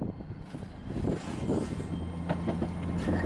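TransPennine Express Class 802 bi-mode train running slowly into the platform, its underfloor diesel engines giving a low, steady hum that grows louder as the front draws level, over the rumble of wheels on the rails.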